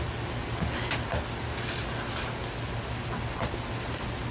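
A paint marker's nib being pressed down on paper to prime it: a few faint, scattered clicks over a low hum.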